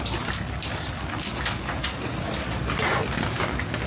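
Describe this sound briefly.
Rain falling, with scattered drops tapping close by over a steady hiss.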